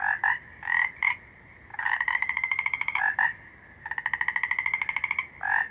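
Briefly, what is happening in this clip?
Frogs calling.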